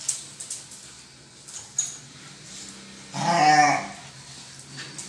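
Dogs play-fighting: a couple of light knocks early on, then about three seconds in one dog lets out a single loud, wavering growling yelp lasting under a second.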